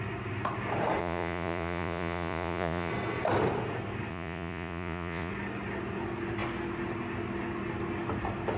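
A handful of sharp metal clanks, the loudest about three and a half seconds in, as the controls of a Clausing Colchester Mastiff 1400 gear-head lathe are worked, with a few lighter knocks later on. Under them is a steady machine hum.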